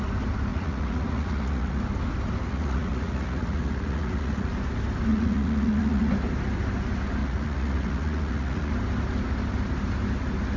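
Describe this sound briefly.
A yacht's engine drones steadily while the boat is under way, with wind rushing on the microphone.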